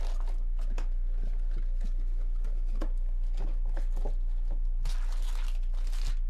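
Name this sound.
card packs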